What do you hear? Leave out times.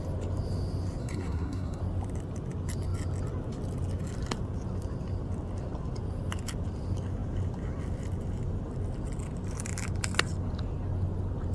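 Pliers and a metal hook remover clicking and scraping as a swallowed hook is worked out of a small fish's mouth.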